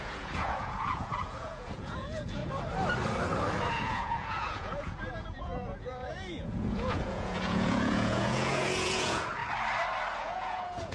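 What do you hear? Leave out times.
A car doing a burnout in tight spins, its rear tyres squealing with a wavering pitch over the revving engine.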